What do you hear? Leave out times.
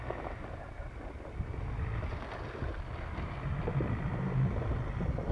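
Ford Ranger Raptor pickup driving past over rough farm ground.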